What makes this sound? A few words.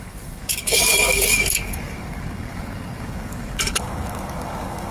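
metal cup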